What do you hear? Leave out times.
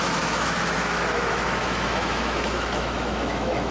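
Ride in an open carriage of a 50 cm narrow-gauge railway, with wheels running and clicking over the rail joints. After an abrupt change, an oncoming train of the same line passes close alongside on the next track.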